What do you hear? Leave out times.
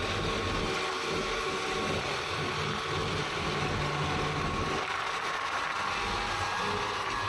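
New Holland 3630 Special Edition tractor's three-cylinder diesel engine running steadily.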